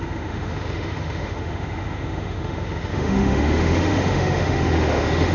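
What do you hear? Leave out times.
Diesel engine of a 4x4 farm tractor running steadily.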